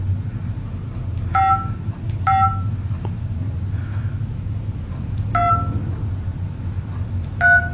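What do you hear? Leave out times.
Touch-tone keypad tones from a telephone handset as a number is keyed in slowly by hand.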